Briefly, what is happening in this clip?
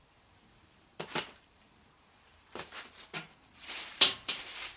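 Small round vegetables being set into a wicker basket of fresh greens: a few sharp knocks.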